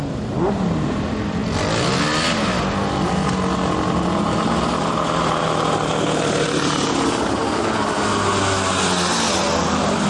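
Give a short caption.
Piaggio Ape three-wheeler race vehicles climbing a hill road under hard throttle, their small engines running loud and high-revving.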